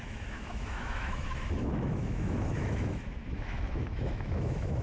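Enduro mountain bike running fast down a loose dirt-and-gravel trail: wind buffets the action camera's microphone in a heavy, uneven rumble over the noise of the tyres rolling on the trail. The rumble grows louder about two seconds in as speed builds.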